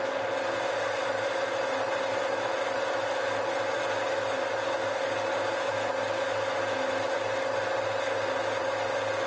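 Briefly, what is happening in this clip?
Warco VMC milling machine's spindle running steadily while an end mill takes a 4 mm deep cut in brass, a steady whine with one strong tone and the fine chatter of chips being cut.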